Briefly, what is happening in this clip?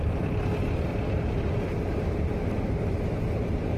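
A harbour ferry's engines running with a steady low drone while under way, heard from on deck, with a rush of water along the hull.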